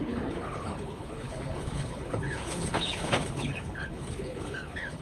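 Domestic pigeons cooing softly, with a few short high chirps in the second half and a couple of light clicks about three seconds in.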